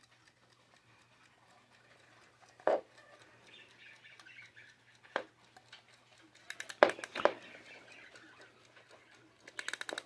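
Sabre wind-up alarm clock being handled and wound: faint ticking at first, a few sharp knocks as it is turned over, then a quick run of ratchet clicks from the winding key on the back, lasting about a second near the end.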